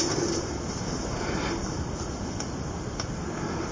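A few faint, isolated clicks over quiet room tone in a rock passage, the clearest just after the start.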